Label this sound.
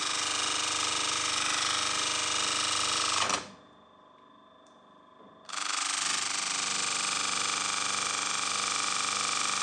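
bench grinder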